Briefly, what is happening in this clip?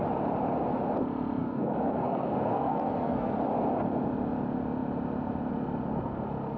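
Engine of the vehicle carrying the camera, running along a road with heavy wind and road noise on the microphone. Its note shifts up and down a few times as the throttle changes.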